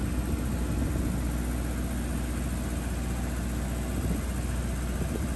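Diesel engine running steadily at idle, a loud, even drone with no change in speed.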